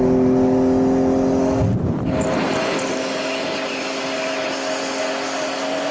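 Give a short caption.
Straight-piped Nissan RB25DET turbocharged straight-six running under way, heard from inside the cabin, its note climbing and gliding with throttle.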